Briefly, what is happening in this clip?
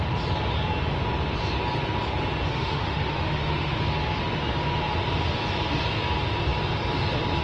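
Ilyushin Il-76MD's four Soloviev D-30 turbofans running at power on the runway during a pre-take-off engine warm-up: a loud, steady jet noise with several whining tones.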